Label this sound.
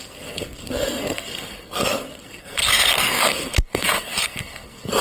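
breathing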